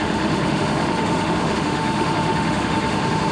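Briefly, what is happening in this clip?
International DT466E inline-six turbo diesel running at a steady idle.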